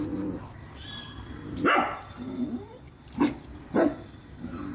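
Dog barking in alarm at monkeys: three sharp barks, the first about two seconds in and the loudest, then two more half a second apart about a second and a half later. A low drawn-out growl sounds at the start and again near the end.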